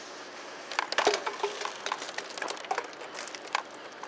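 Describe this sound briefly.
Airsoft guns firing.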